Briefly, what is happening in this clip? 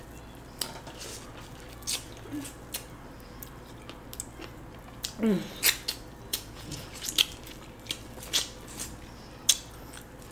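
Close-miked eating of corn on the cob: frequent crisp clicks and crackles as teeth bite and strip kernels off the cob, with chewing in between.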